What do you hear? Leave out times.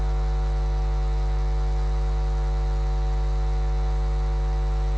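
Steady electrical mains hum, strongest at its low base tone, with a buzzy row of higher overtones. It holds unchanged throughout, and no speech comes through over it.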